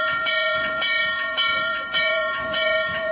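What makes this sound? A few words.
locomotive bell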